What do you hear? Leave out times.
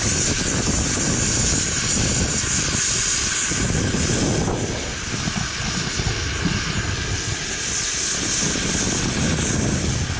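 Strong gusting wind in a snowstorm buffeting the microphone, a rumbling roar with a steady high hiss.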